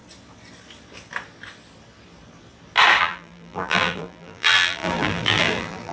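Kitchen clatter of a metal plate and utensils: three sharp knocks about three, four and nearly five seconds in, then a rougher scraping clatter for about a second.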